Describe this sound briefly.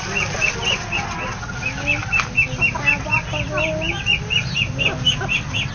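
Chickens clucking.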